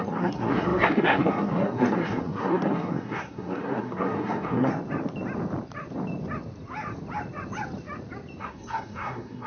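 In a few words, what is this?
dog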